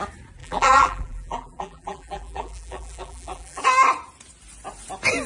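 Hen clucking in quick short notes, with three louder drawn-out calls at about one, four and five seconds in.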